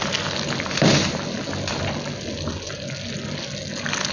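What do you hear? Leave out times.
A pot of soup with vegetables and seafood simmering, its broth bubbling, while a wooden spoon stirs it. There are two sharp knocks of the spoon against the steel pot.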